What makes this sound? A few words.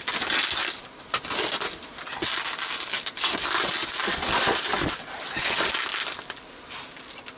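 ice scoop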